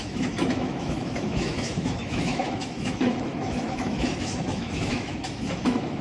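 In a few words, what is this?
blow-moulding machine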